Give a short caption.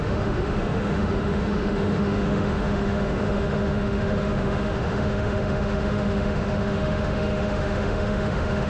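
Sport motorcycle riding at a steady freeway speed: the engine holds an even hum under a heavy rush of wind and road noise.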